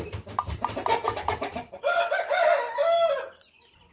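A rooster crowing once, a held call of over a second starting about one and a half seconds in, after a run of short clucking notes.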